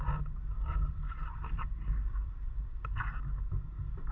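Steady low rumble of a car's engine and tyres heard from inside the cabin as it creeps along slowly, with scattered voices of people outside coming through.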